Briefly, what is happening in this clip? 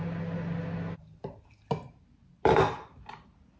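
A kitchen appliance hums steadily.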